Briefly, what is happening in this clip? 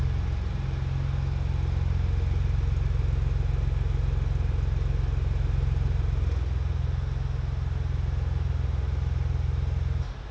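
Ford Bronco's engine idling steadily.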